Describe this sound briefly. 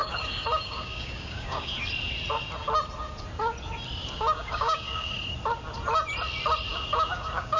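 A flock of geese honking in runs of rapid short calls with brief pauses.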